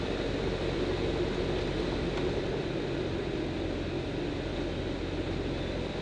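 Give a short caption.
X-Air Hanuman light aircraft's engine and propeller running steadily, heard from inside the cockpit with a rush of wind noise.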